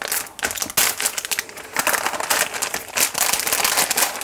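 Shiny plastic surprise bag crinkling and rustling as hands open and handle it, with irregular crackles and a sharp crackle about a second in.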